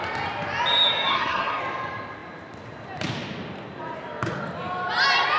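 A volleyball being struck twice, about three seconds in and again about a second later, amid players and spectators calling out with high, held voices in a large gym.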